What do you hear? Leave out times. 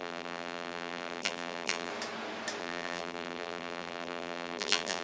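A metal spoon clinking against a stainless steel saucepan while soup is spooned out.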